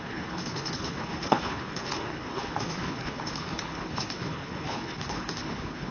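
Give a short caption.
Light clicks and small metallic rattles from a die-cast alloy 1:10 scale model racing bicycle being handled and its wheels turned by hand.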